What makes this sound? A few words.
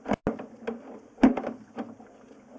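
sewer camera cable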